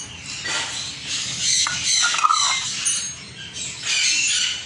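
A utensil scraping and stirring through a thick mashed eggplant and tomato mixture in a steel pot, in uneven strokes.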